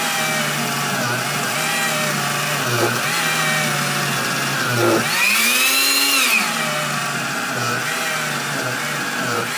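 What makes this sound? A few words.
blender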